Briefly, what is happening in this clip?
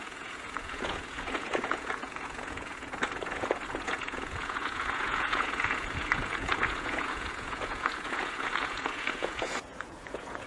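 Bicycle tyres rolling over a rough gravel track: a steady crunching hiss with many small clicks and rattles from the bike.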